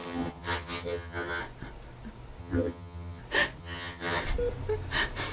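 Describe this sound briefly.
A woman crying, with sobs, gasps and whimpers.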